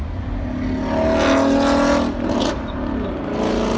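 Car engine revving hard in two long pulls, the first about a second in and the second near the end.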